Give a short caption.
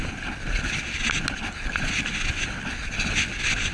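Walking noise picked up by a body-worn camera: fabric rubbing over the microphone, footsteps through brush, leaves and snow, and wind on the microphone, a steady rustling haze with many small clicks.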